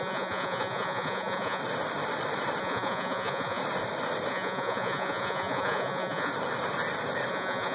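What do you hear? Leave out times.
Threshing machine running under load, belt-driven by a steam engine, as bundles are fed in and straw is blown out through the stacker pipe: a steady, even rushing noise with no breaks.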